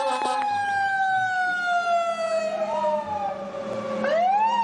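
Fire engine siren winding slowly down in pitch, with a second siren wailing up and back down twice over it, about halfway through and near the end.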